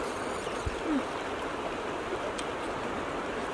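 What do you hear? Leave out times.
A river running steadily over a rocky bed: a constant rushing of water. A few brief murmurs of a voice and scattered small clicks sound over it.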